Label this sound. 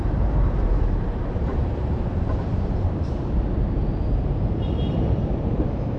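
street traffic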